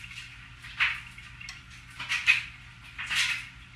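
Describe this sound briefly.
Olive oil poured from a small bowl into a frying pan.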